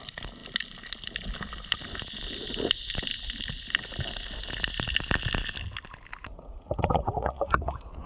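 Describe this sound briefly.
Water sloshing, gurgling and knocking against a snorkeller's action camera as he swims underwater and breaks the surface, muffled when under.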